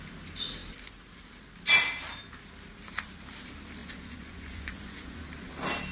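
Sheet of origami paper being handled and creased by hand, with a few short sharp rustles or clicks. The loudest comes about one and a half seconds in and another near the end, over a low steady hum.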